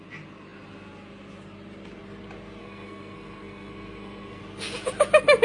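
Domestic cat giving a short run of quick cries that fall in pitch while being stroked, near the end, over a steady low appliance-like hum.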